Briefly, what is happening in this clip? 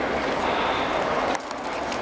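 Steady rushing noise of wind on the microphone, with a faint murmur of spectators' voices underneath.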